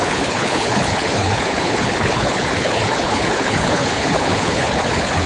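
Steady, even rushing outdoor noise with no distinct events.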